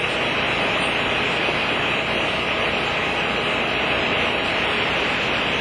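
Steady, even hiss with no distinct events: the background noise of the recording, with nothing else sounding.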